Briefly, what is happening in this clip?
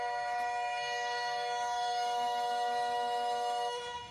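Diesel locomotive's multi-note air horn.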